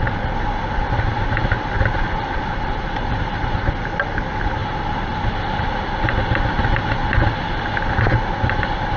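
Rolling noise of a dog-drawn training rig on a gravel road: a steady low rumble and hum, with scattered small clicks and ticks, more of them in the second half.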